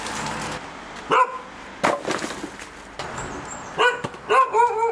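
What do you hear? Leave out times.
A dog barking repeatedly in short clusters of barks, with sharp knocks in between.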